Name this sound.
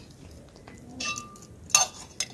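clicks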